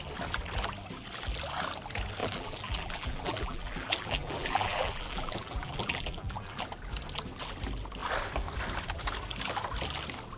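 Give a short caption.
Ambience on a small wooden outrigger boat at sea: wind buffeting the microphone and water sloshing, with scattered light knocks and clicks.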